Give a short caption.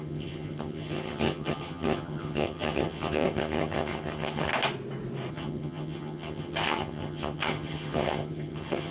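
A blade scraping and slitting through the tape and cardboard of a parcel, in several scratchy bursts with a few sharp clicks, over a steady low hum.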